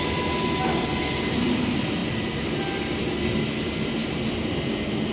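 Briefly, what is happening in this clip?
Industrial machinery of a CNC panel-cutting line running: an even, steady noise with a faint steady whine.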